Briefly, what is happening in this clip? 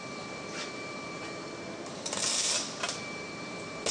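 Stick welder spot-welding a bundle of welding rods together.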